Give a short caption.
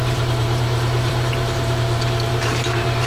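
Steady low electrical or mechanical hum in a small room, like a fan or appliance running.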